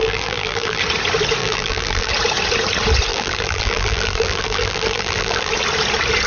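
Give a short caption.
Small, shallow stream trickling and burbling steadily over rocks.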